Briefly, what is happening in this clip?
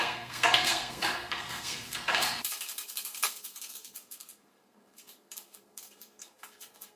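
Handling noise and rustle as a sand-filled length of electrical conduit is capped. After a cut comes a long run of faint rhythmic clicks: the 12-ton hydraulic pipe bender's bottle jack being hand-pumped as it forces the conduit into a bend.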